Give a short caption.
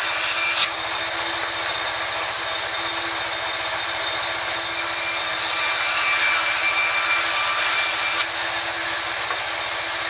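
Sawmill band saw running and cutting through a mahogany board: a loud, steady hiss over a constant hum, with a faint whistle that comes and goes.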